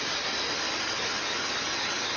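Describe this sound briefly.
Handheld electric hair dryer running continuously, a steady hiss of blown air with a faint high motor whine, holding the same level throughout.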